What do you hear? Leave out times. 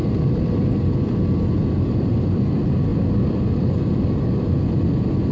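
Jet airliner cabin noise on final approach: steady engine and airflow noise heard from a seat over the wing, with a faint steady hum on top.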